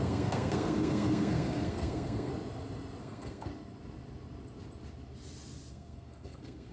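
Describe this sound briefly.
Diesel multiple unit SA133-011 running in and passing close on its way to a stop.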